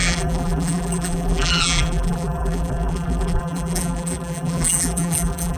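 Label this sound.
bird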